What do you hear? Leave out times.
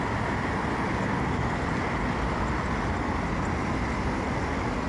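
Steady city road traffic: cars passing along a boulevard.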